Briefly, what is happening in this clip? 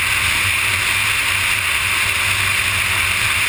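Steady rush of wind and road noise at freeway speed on a Kawasaki ZX-6R sport bike, with the motorcycle's engine running as a low drone underneath.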